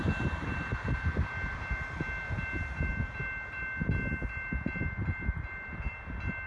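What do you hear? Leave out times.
Railway level-crossing warning bell starting up and ringing continuously as the crossing signals activate, over a low rumble of wind on the microphone.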